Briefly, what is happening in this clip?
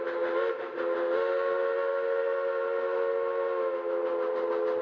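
Steam locomotive's chime whistle sounding a chord in four blasts, long, long, short and long, the standard grade-crossing signal.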